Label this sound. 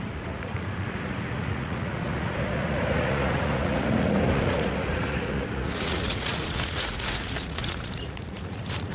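dry leaves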